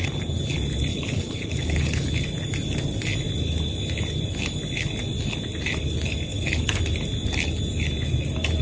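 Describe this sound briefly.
Creekside ambience: a steady high-pitched whine over a low rumble.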